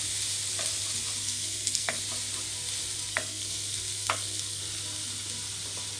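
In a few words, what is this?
frying onions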